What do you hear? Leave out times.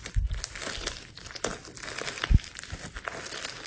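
Floam, small foam beads bound in clear slime, crackling and popping as it is squeezed and pulled out of a cup by hand.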